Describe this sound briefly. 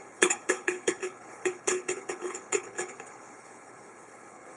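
A budgerigar pecking and biting at the pull tab and rim of an aluminum soda can.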